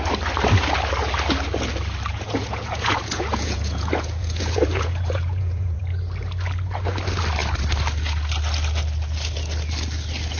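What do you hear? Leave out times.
Dogs wading through shallow creek water, with continual splashing and sloshing.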